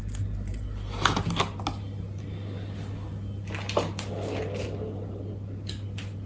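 A few light taps of a chef's knife cutting Brussels sprouts on a plastic chopping board, over a steady low hum.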